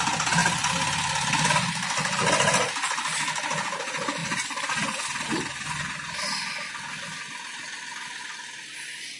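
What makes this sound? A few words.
tractor engine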